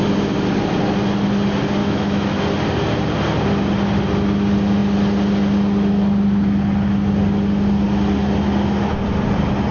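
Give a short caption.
The diesel engine of a 1500 kVA Perkins generator set, running loud and steady.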